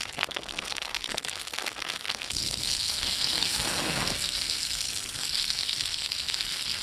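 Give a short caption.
Wood fire crackling steadily under roasting green peppers.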